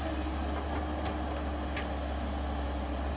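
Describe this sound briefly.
A heavy diesel engine on earthmoving machinery runs steadily throughout, with a low rumble and a held tone. Several sharp knocks break in at irregular intervals.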